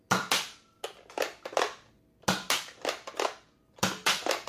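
Buzz Bee Air Warriors Carl's Revolver foam-dart blaster being primed and fired in quick succession: four clusters of sharp plastic clacks and clicks, about a second apart.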